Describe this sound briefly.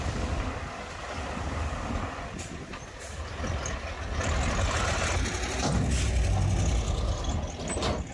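Heavy diesel earthmoving machinery, dump trucks and a bulldozer, running under load.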